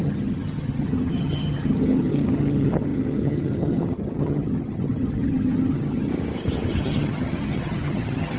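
A tricycle's small motorcycle engine runs close by, rising in pitch between about two and four seconds in as it revs. Heavy rain falls steadily on an umbrella.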